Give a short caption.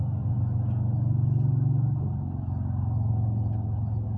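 A vehicle engine running with a steady low hum.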